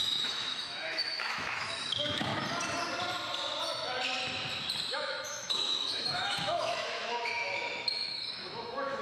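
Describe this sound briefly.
Basketball game in a gymnasium: a ball bouncing on the hardwood floor as players dribble, with voices throughout and the echo of a large hall.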